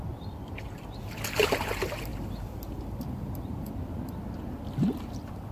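Water sloshing and splashing as a hooked carp is played close in, with one louder splash about one and a half seconds in. A brief rising sound comes about four and a half seconds in.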